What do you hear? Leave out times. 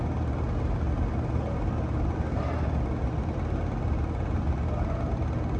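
A heavy gear-cutting machine running with a steady low drone.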